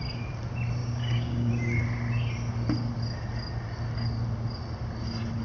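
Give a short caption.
Outdoor ambience: an insect trilling in fast, even pulses at a high pitch, with scattered short chirps and a steady low hum underneath.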